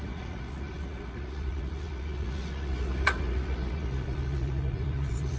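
Low rumble of an engine running nearby, swelling slightly about one and a half seconds in, with a steady low hum joining about three and a half seconds in. A single light click sounds midway.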